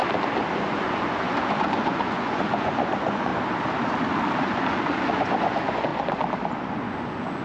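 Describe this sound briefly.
City street traffic.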